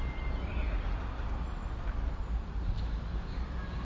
vordere wegabzweigung zum restaurant stereofeldaufnahmen im mai 08 - nachmittags
project: klang raum garten/ sound in public spaces - in & outdoor nearfield recordings
stadtgarten, weg zum restaurant